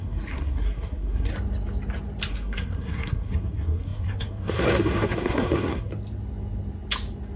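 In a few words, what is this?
slurping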